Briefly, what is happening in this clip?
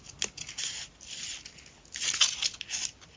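Small ornate scissors snipping through a clear printed washi sheet: a scattering of short, faint cuts with light rustling of the plastic film.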